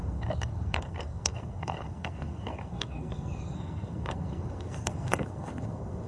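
Screwdriver turning the screw of a stainless worm-drive hose clamp on a reinforced hose: faint, irregular metallic clicks as the screw works through the band's slots, with one sharper click near the end.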